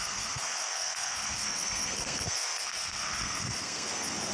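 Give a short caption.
A steady outdoor chorus of insects: a continuous high buzz with a fast, even pulsing above it. A few soft low knocks come through it.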